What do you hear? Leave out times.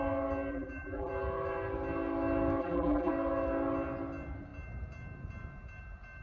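Multi-tone air horn of an approaching BNSF diesel freight locomotive sounding the grade-crossing warning.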